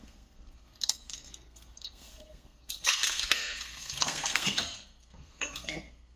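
Footsteps crunching over broken glass and debris on a floor, with scattered clinks of glass shards. A dense stretch of crunching about three to five seconds in is the loudest part.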